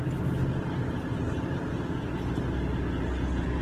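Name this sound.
motor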